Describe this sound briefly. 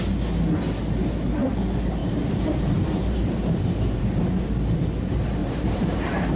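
Steady rumble and rail noise inside a moving Long Island Rail Road passenger car, with the wheels clicking over the rails, while another train runs on the next track.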